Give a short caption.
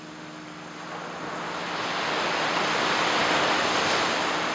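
Small waves breaking and washing up on a sandy beach: four slow swells of surf.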